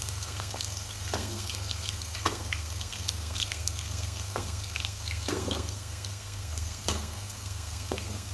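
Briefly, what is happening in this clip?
Scored chicken sausages frying in hot oil in a pan: a steady sizzle with scattered crackles and pops as they are stirred and turned with a metal utensil.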